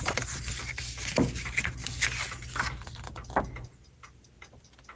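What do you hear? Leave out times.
A paper instruction booklet handled close up: rustling and crisp crinkles as it is unfolded and turned.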